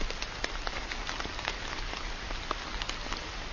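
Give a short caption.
Steady rain falling.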